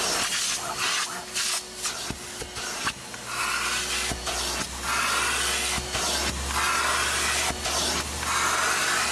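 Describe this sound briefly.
Aqua Pro Vac carpet extractor running, its upholstery tool sucking water out of a cloth car seat in repeated strokes.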